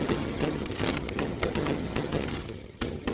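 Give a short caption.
Fireworks display.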